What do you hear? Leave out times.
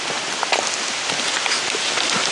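Steady outdoor hiss with scattered light clicks and taps.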